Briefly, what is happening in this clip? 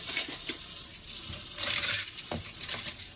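Kitchen tap running steadily into a sink while things are washed by hand under the stream.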